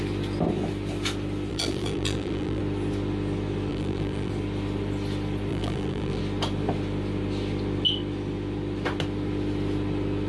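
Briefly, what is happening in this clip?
Electric blender running at speed, blending a smoothie, with a steady motor hum under the whirring.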